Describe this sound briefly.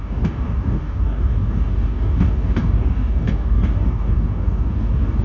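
A train rolling slowly past close by, with a steady low running sound.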